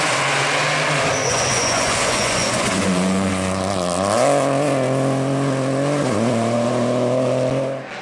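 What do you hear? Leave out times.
Peugeot rally car's engine revving hard as it drives past, its pitch climbing with each acceleration and dropping back at gear changes and lifts, several times over.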